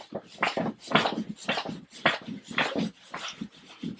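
A dog barking in a run of short barks, about two a second.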